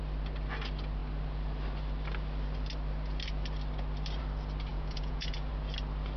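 Metal cooking tongs clicking and tapping in short, scattered ticks as slices of raw beef tongue are lifted onto a small charcoal grill, over a steady low hum.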